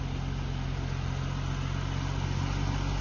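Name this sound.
tractor engine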